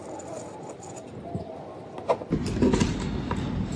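Soldering iron working on battery terminals in a plastic spring clamp with faint scratching, then a click and louder rustling handling as the iron is taken away and the clamp is gripped, with a sharp knock near the end.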